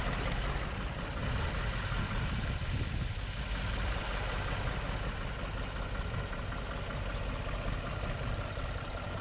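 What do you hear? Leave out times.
1962 Nuffield 3/42's 2.8-litre three-cylinder diesel engine running steadily under load as the tractor pulls a two-furrow reversible plough through stubble.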